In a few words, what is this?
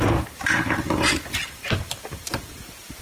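RC truck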